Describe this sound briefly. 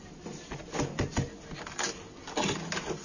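Plastic bubble wrap around a keyboard crinkling and crackling as it is handled.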